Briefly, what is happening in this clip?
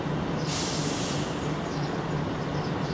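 Steady low mechanical hum of background traffic or machinery.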